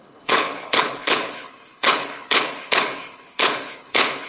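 Airsoft pistol firing eight sharp shots at an uneven pace, each crack followed by a short echo off bare concrete walls.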